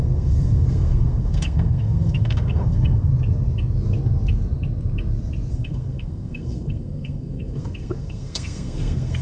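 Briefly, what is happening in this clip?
Car cabin rumble while driving slowly on a snow-covered road.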